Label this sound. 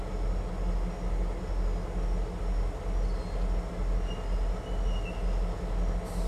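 freight train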